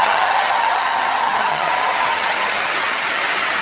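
Studio audience applauding steadily, a dense, even clapping.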